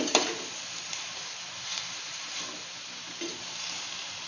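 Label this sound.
frying pan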